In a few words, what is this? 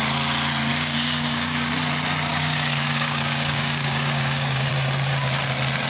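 monster truck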